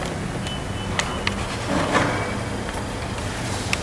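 A machine's steady low electrical hum, with a few light clicks and a brief rustling noise about two seconds in.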